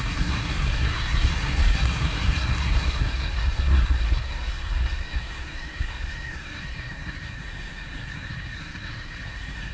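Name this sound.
motorcycle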